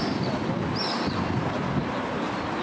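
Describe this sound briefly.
Street traffic noise.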